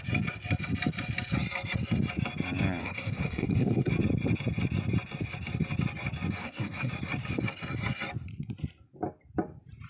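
Sharpening stone rubbed in repeated back-and-forth strokes along the edge of a dodos, a steel oil-palm harvesting chisel, working off rust and paint. The strokes stop about eight and a half seconds in.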